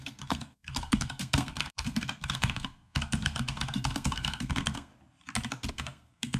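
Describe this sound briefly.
Fast typing on a computer keyboard, the keys clattering in several quick runs broken by short pauses.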